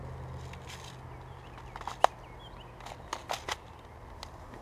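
A scatter of sharp clicks and snaps: one loud crack about two seconds in, then a quick run of three about a second later and a lone tick near the end.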